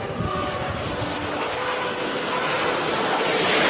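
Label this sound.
jet engine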